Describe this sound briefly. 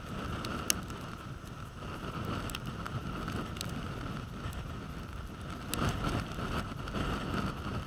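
Storm wind gusting hard and buffeting the microphone, over the steady noise of storm surf breaking on a sandy beach. The rumble swells and eases with the gusts, with scattered faint ticks.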